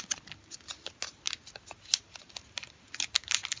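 Origami paper being folded and creased between the fingers: an irregular run of short crinkles and crackles.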